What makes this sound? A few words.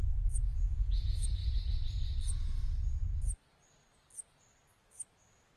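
sound effects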